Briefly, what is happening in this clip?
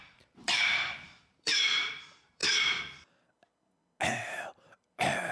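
Beatbox cough snare.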